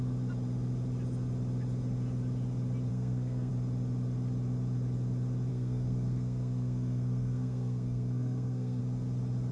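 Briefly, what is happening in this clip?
Single-engine light aircraft's engine and propeller droning steadily, heard from inside the cockpit, with a low, even pitch that does not change.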